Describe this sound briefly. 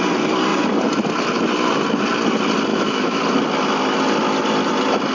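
Sachs Komet 50cc moped's single-cylinder two-stroke engine running under way.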